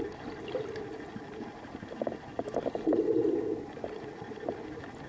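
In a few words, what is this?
water splashing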